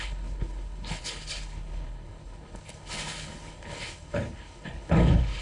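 Kitchen wall cupboard being used: faint rustling and small clicks as things are handled inside it, then two loud knocks about three-quarters of a second apart near the end as the cupboard door is shut.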